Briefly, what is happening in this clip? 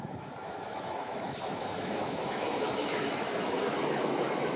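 Class 66 diesel-electric locomotive with its EMD two-stroke V12 engine passing close by. A long train of bogie hopper wagons follows it, rolling past steadily.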